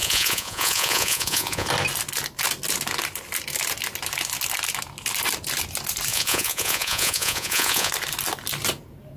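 A thin clear plastic parts bag crinkling and rustling as fingers work it open and pull out a rubber model wheel, with one sharp crackle about one and a half seconds in. The crinkling stops about eight and a half seconds in.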